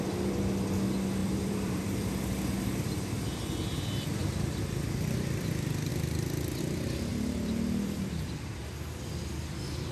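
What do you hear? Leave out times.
Diesel multiple-unit train pulling away from the station.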